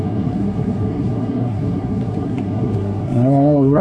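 Steady background room noise with no distinct events; near the end a man's voice briefly sounds.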